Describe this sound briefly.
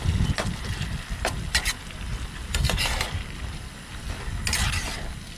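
A metal spoon stirring meat in broth in a small camping pot on a portable gas stove: several sharp clinks and scrapes of spoon against pot, spaced irregularly.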